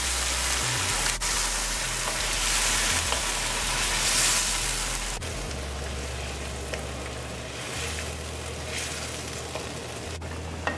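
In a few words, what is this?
frying food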